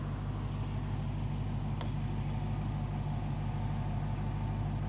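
The 2019 Dodge Challenger Hellcat's supercharged Hemi V8 idling with a steady low rumble, then switched off about five seconds in, the sound cutting off suddenly. A single sharp click comes about two seconds in.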